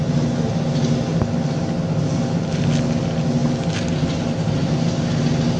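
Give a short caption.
A steady engine-like mechanical hum runs throughout, with a few sharp light clicks of the fan motor's metal parts being handled.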